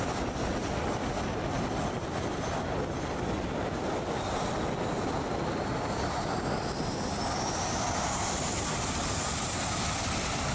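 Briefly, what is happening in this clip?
Jet airliner's engines spooling up to takeoff thrust behind the fence, a loud, steady roar of jet blast with a rising whine.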